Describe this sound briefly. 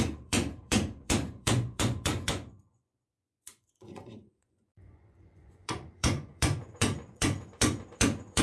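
Hammer blows on a steel chisel driven into an electric motor's stator to cut out its old burned copper windings.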